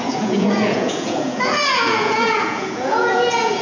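Visitors' voices, including children's, echoing in a large indoor viewing hall. A child's high voice calls out and falls in pitch about two seconds in, and other voices follow.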